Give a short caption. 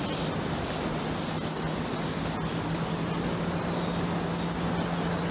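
Small birds chirping and calling in woodland over a faint outdoor background.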